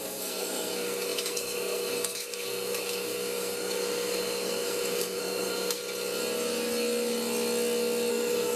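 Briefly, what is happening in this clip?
CNC plasma cutter torch cutting steel plate: a steady hiss with several humming tones underneath.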